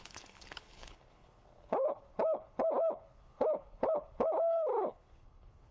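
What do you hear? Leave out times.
A hunter hooting like a barred owl as a locator call to make a turkey gobble: a run of about seven loud hoots, the last drawn out and falling away.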